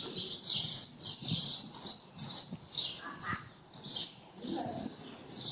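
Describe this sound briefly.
Small birds chirping in a fast, busy chatter of high, short calls that goes on without a break.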